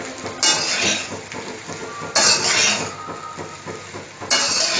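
A metal spoon stirring and scraping fried rice and vegetables in a steel pan, as the rice is mixed into the vegetables. Three sharp scrapes, each with a short hiss of sizzling, come about two seconds apart over a low clatter of stirring.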